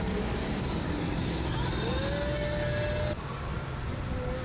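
Steady rushing noise while riding a spinning amusement ride, with a few faint gliding tones over it; the rush drops suddenly about three seconds in.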